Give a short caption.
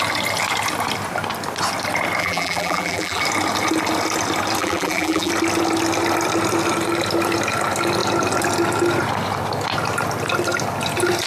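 Filtered lake water trickling from a handheld water filter into a plastic bottle.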